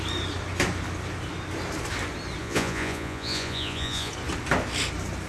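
Birds chirping faintly a few times in short gliding notes over a steady low background hiss, with three sharp clicks about two seconds apart.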